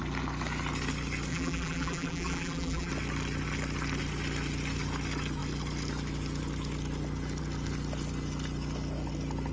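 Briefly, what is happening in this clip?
Domestic ducks quacking now and then over a steady low engine-like hum that runs throughout.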